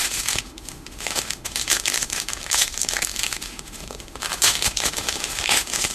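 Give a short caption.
Foil trading-card pack wrappers crinkling and tearing as packs of basketball cards are ripped open and handled, an irregular crackle throughout.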